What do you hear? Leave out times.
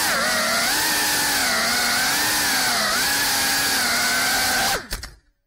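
GEPRC Cinelog 35 cinewhoop's brushless motors and ducted propellers whining, the pitch rising and falling constantly with the throttle.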